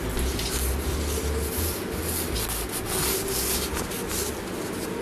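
Paper worksheets rustling and rubbing as they are handled and shuffled close to the microphone, in irregular scrapes with a faint steady hum beneath.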